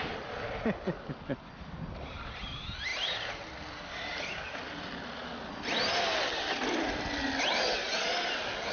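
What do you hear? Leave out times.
Castle 1717 1650kv sensored brushless motor in an RC monster truck whining up in pitch several times as the truck accelerates, over tyre and drivetrain noise.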